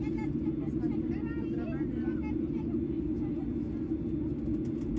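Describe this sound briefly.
Cabin noise inside a taxiing Boeing 737-800: a steady low drone from the engines at taxi power and the air conditioning, with passengers talking faintly in the background.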